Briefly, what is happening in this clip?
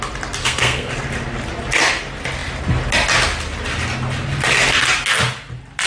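Scissors snipping and plastic wrapping crinkling as it is cut and peeled off a cardboard box: irregular clicks and short rustling bursts.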